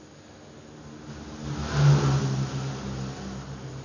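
A motor vehicle passing by: its engine and road noise swell to a peak about two seconds in, then fade away.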